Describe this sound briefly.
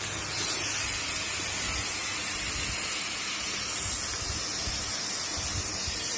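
Pressurized water hissing steadily as fine spray jets from leaking compression fittings on black poly pipe, with a low hum beneath. The joints are leaking under pump pressure.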